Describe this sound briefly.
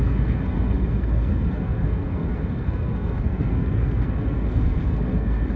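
Steady low drone of a truck's engine and tyres heard from inside the cab while cruising on a dual carriageway.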